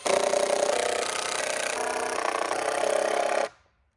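Cordless impact driver running for about three and a half seconds, driving a screw into framing lumber, with a rapid hammering rattle that shifts pitch as the screw goes in, then stops suddenly.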